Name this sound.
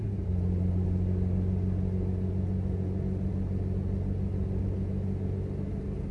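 car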